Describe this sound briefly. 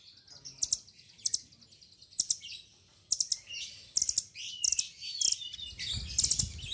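Small songbirds giving rapid high chirps, sharp tweets and short twittering sweeps in quick bursts, from a mixed nuthatch and sunbird calling track used to provoke and train cage birds.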